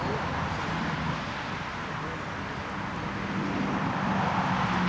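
Steam locomotive Axe and its narrow-gauge train receding into the distance: a steady, even rumble with no distinct beats, growing slightly louder near the end.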